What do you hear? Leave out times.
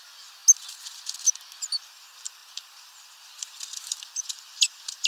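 Small songbirds at a hanging mesh seed bag, great tits and greenfinches: irregular sharp clicks and taps from pecking and perching, with brief high chirps scattered through.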